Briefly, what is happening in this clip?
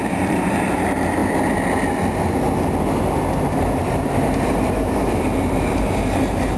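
A string of diesel-electric locomotives passing close by, their engines running over the steady rumble of wheels on the rails.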